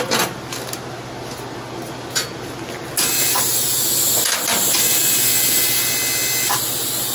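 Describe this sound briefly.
A wire brush scrubs the metal workpiece in short strokes.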